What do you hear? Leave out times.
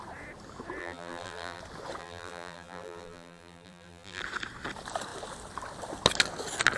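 Reed stems rustling and water sloshing as someone moves through a reed bed in shallow water, with sharp clicks now and then.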